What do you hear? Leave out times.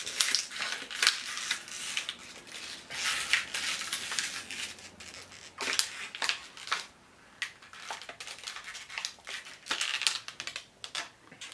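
Thin plastic water bottle crackling and popping irregularly as it is drunk from and caves in.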